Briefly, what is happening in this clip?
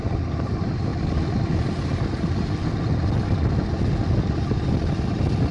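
A small fishing boat's engine running steadily under way, a continuous low rumble mixed with the rush of the sea.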